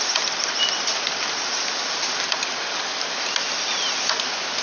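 Outdoor ambience with a steady high hiss and a few faint short bird calls, one a falling whistle, broken by four sharp ticks at irregular intervals, the loudest a little past the middle.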